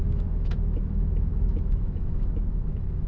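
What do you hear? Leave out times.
MAN truck's diesel engine and road rumble heard from inside the cab while driving, a steady low drone that swells and eases a few times. A few sharp clicks sound now and then.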